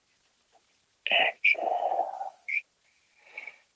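A man's quiet, breathy whisper starting about a second in and lasting about a second, followed by a brief fainter sound.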